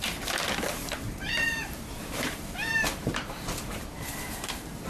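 Domestic cat meowing twice: two short, high-pitched meows about a second and a half apart, each rising and falling. Light knocks and rustles run underneath.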